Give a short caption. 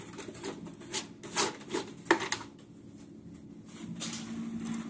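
Socket ratchet clicking in short runs as a bolt is worked loose, with scattered knocks and clatter of metal tools.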